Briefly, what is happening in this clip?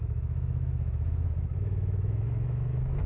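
Honda XL750 Transalp's parallel-twin engine running steadily as the motorcycle rides along a dirt forest track.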